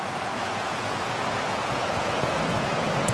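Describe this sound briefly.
Artificial stadium crowd noise.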